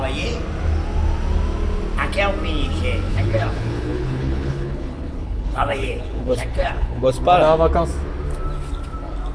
COUCOU LES NAUFRAGES ! papi cambouis - papi cambouis
COUCOU LES NAUFRAGES !
Toulouse, France, 30 May, ~19:00